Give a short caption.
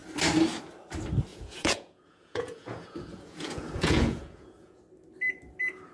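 Microwave oven door and dish handled: several knocks and clacks.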